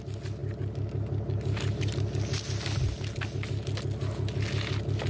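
Steel log chain clinking and scraping as it is wrapped by hand around a pine log, over an engine idling steadily with an even low throb.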